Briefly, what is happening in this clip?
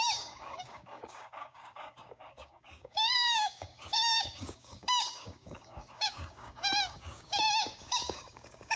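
Rubber squeaky toy squeezed in a bulldog's jaws, giving many short squeaks that each rise and fall in pitch, in quick runs of two or three.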